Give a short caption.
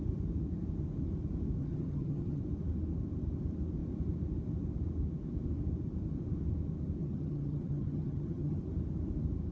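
Steady low rumble of a Boeing 737-700's CFM56-7B jet engines and the airflow over the airframe, heard inside the passenger cabin in flight.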